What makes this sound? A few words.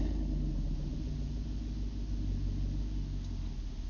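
car engine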